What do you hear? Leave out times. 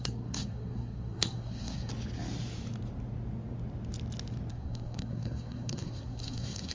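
Tape and a clear plastic book cover being handled.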